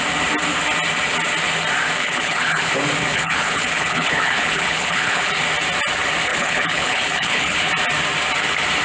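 Onions, curry leaves and cubed brinjal sizzling steadily in hot oil in an aluminium pot.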